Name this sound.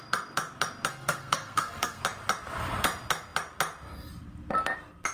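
hammer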